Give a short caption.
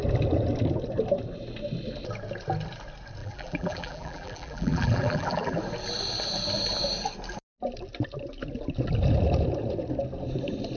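Scuba diver breathing through a regulator underwater.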